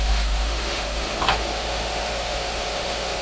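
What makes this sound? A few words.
bench grinder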